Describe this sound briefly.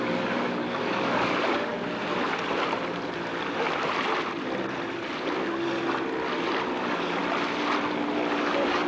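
A watercraft's engine running steadily over the rush of water, with wind on the microphone.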